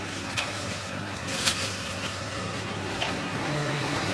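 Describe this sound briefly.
A knife chopping fruit on a wooden cutting board, with sharp taps and clinks as pieces drop into a steel bowl.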